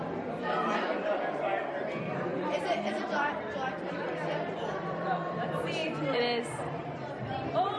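Many overlapping voices chattering in a large hall.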